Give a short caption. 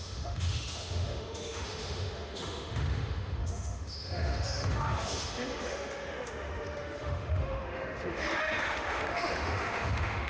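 Basketball bouncing on a hardwood gym floor in game play, with players' voices, echoing in a large hall.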